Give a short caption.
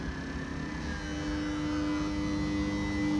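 ČD class 362 electric locomotive pulling away: whines from its electrical equipment glide up and down several times over a low hum.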